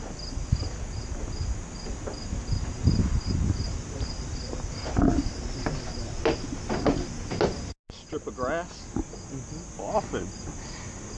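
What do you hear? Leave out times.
Insects trilling steadily in high, dense vegetation.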